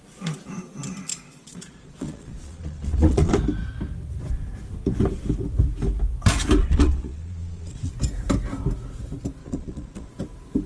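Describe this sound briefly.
Pliers and hands working at a faucet supply-line connection under a kitchen sink.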